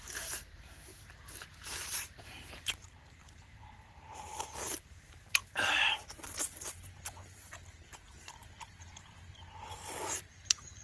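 A person eating boiled pig leg with their hands, heard as close-up chewing, lip-smacking and sucking on the meat. About five seconds in comes a loud slurp of broth from a clay bowl.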